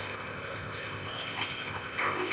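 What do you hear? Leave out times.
Fire engine's motor running steadily under the chatter of an onlooking crowd, with a brief shrill high tone.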